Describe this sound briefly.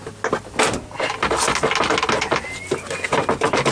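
Scattered clicks, knocks and rattles of a car's rear side trim panel being worked off and fitted into place by hand, with plastic clips and seatbelt hardware clattering.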